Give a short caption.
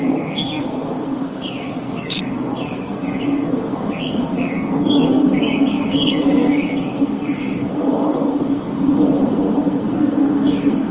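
Tree swallows calling.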